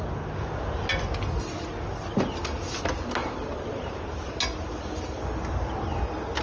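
Scattered light clicks and knocks of equipment being handled: a DVD player's metal case and a loudspeaker being shifted and set down on a wooden tabletop, five or six sharp taps over a steady low background rumble.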